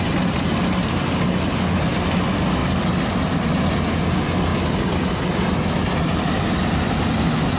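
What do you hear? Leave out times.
Kubota DC-105X combine harvester running steadily.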